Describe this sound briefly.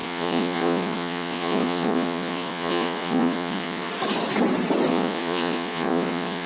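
Komatsu OBS-80-3B C-frame single crank mechanical press running: a steady mechanical din with frequent sharp clicks and knocks throughout.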